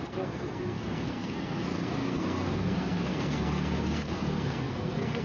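Background chatter of people talking outdoors, mixed with road traffic. A vehicle engine's low hum grows louder about one and a half seconds in.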